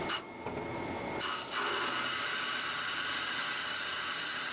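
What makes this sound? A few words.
lathe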